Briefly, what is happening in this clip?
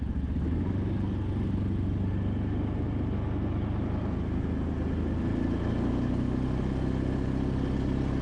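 ATV (quad bike) engine running as it rides along, heard close up, its pitch shifting up and down several times as the throttle changes.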